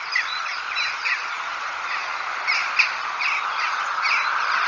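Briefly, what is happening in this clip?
Small birds chirping and calling in quick runs of short, high notes over a steady background hiss.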